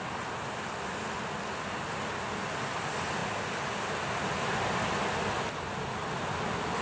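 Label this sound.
wind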